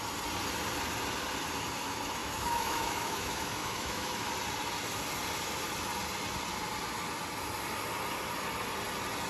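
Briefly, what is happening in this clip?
Homemade band sawmill's blade cutting lengthwise through a large teak stump, a steady rushing noise that holds without a break.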